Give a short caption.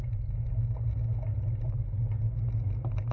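Ride noise from a handlebar-mounted GoPro Hero 4 on a moving bicycle: a steady low rumble of tyre, wind and handlebar vibration, broken by frequent knocks and rattles as the bike goes over bumps in the road.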